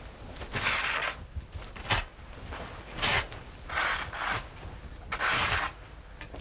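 Wooden pitchfork raking and scraping through a bed of dry leaves and ferns, in separate rough strokes about once a second, as the bedding is cleared off the layer of stored ice.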